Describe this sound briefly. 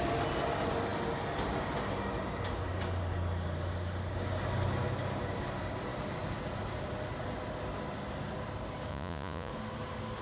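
Subway work train, a locomotive hauling flatcars, rolling slowly through an elevated station.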